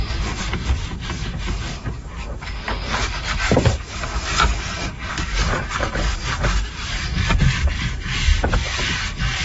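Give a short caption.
Bamboo-fibre scrub pad rubbing along a steering wheel rim with all-purpose cleaner, working the greasy shine off the wheel. Faint scrubbing.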